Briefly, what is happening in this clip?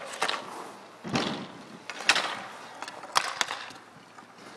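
Inline skate wheels rolling on an asphalt rink, broken by sharp, irregular clacks of hockey sticks and puck.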